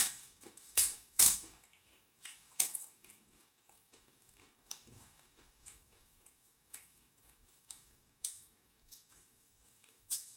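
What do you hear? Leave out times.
Eating by hand from a banana leaf: soft wet sounds of rice being mixed with the fingers and chewing, broken by scattered sharp clicks and crunches.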